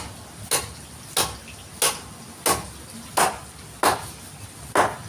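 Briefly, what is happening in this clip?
Mallet striking a chisel into a forest red gum eucalyptus log while it is shaped into a didgeridoo.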